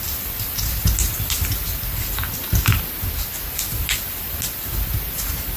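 Small, faint clicks and ticks of the parts of a disassembled spinning reel being handled and fiddled with, over a low handling rumble. The clearest clicks come about three and four seconds in.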